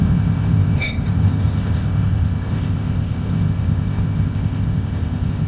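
Steady low machine drone, with one short sharp click about a second in.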